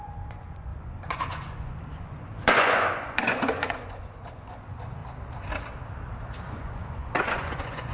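Skateboard knocking and clattering on concrete several times, the loudest knock about two and a half seconds in and another near the end, over a steady low rumble from the camera mic.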